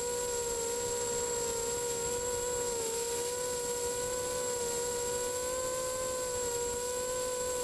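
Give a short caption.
Eachine 250 racing quadcopter's brushless motors and propellers whining steadily, heard up close from the onboard camera, the pitch dipping and rising a little with the throttle. A rushing wind noise sits underneath.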